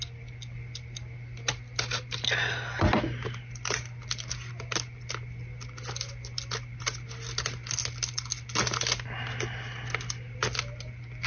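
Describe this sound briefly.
Hands tearing and crinkling open the sealed plastic wrap and packaging of a lip stain.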